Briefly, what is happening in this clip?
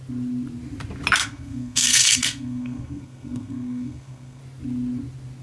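Small metal and plastic parts handled by hand.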